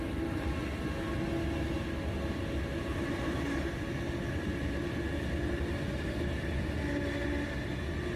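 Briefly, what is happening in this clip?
Traction motors of a British Rail Class 317 electric multiple unit whining as the train pulls away from a station. Several tones climb slowly together in pitch as it gathers speed, over a steady rumble.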